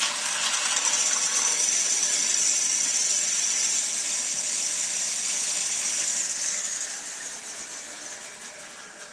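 1991 Crane Economiser toilet with a Sloan Flushmate 501B pressure-assist system flushing: a loud rush of water with a high hiss, easing off about six and a half seconds in as the pressure vessel refills.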